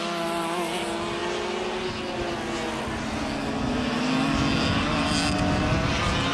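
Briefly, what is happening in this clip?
Several racing kart engines running hard on a circuit, their pitch climbing and falling again and again as the karts accelerate out of corners and back off into them, the engine notes overlapping one another.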